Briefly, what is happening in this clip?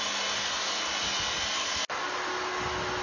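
Steady whir and rush of air from a running motor-driven fan.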